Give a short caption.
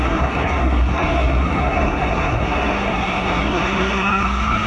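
Spec Racer Ford GEN3's four-cylinder engine running hard on track, heard from the open cockpit with wind and road noise.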